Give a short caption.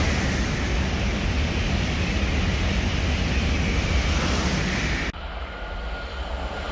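SRT and KTX high-speed trains passing through a station at full speed: a loud, steady rush of wheel, rail and air noise.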